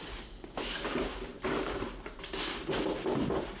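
A cardboard shoebox being handled and its lid lifted off: scattered light knocks and rustles of cardboard.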